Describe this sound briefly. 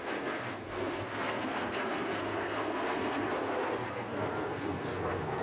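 Steady, loud jet noise from the AMX's single Rolls-Royce Spey turbofan as the jet flies a low display manoeuvre overhead.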